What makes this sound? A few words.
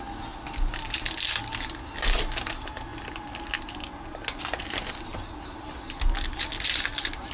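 foil wrapper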